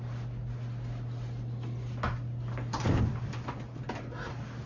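Light handling clicks, then a knock about three seconds in as a wine glass is set down on a microwave's top, over a steady low hum.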